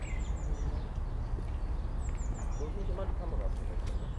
TP Rauenberg - Sunday park ambience
place revisited on a spring Sunday afternoon. Birds, city hum, promenaders. Nothing special happens.
(Sony PCM D50, DPA4060)